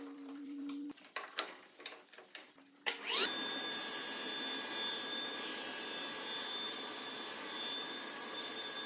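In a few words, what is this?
table saw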